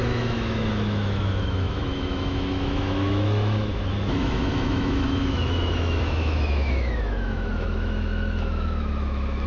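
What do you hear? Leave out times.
Motorcycle engine being ridden hard, its revs rising and falling again and again as it pulls and eases off.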